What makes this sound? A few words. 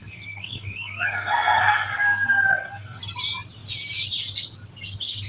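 rooster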